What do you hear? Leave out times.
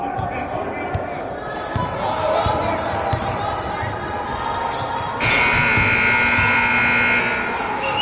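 Basketballs bouncing on a hardwood gym floor during a full-court scrimmage, with players' voices echoing in the hall.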